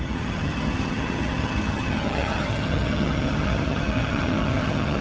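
Gas soldering torch flame burning with a steady hiss, growing louder over the first second or so, as it heats a copper frame for soldering.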